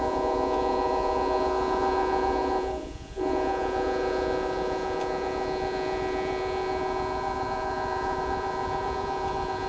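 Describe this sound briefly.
BNSF freight locomotive's multi-chime air horn sounding the grade-crossing signal.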